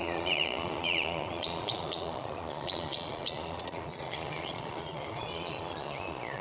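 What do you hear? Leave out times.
Wild birds chirping and singing in short high phrases, some calls quick repeated notes and others brief rising whistles, over a steady low background hum.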